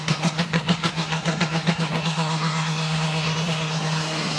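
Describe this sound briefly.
Turbocharged stock diesel engine of a 3.6-tonne Super Sport pulling tractor running under full load during a pull.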